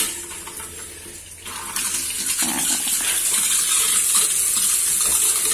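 Water from a newly fitted bathroom washbasin tap, turned on for its first test, gushing out suddenly and then running steadily into the ceramic basin. The flow grows louder about one and a half seconds in and holds steady.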